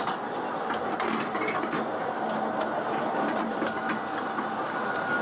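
Open carriages of a narrow-gauge mountain tourist train rattling along the track, with a steady clatter and frequent sharp clicks from the wheels on the rails.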